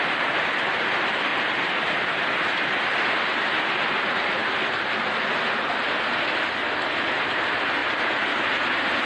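Heavy typhoon rain and wind: a steady, dense rush of rain with no break or change.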